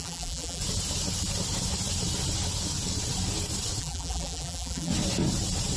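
Cubed potatoes frying in a little oil in a pan on a low flame, a steady soft sizzle, with a couple of brief soft clicks.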